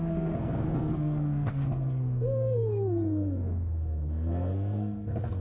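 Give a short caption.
Big-turbo Ford Focus ST engine and exhaust under way, the engine note climbing under throttle and dropping away several times as it is driven through the gears. A few sharp exhaust pops and crackles come through, from its stratified pop tune.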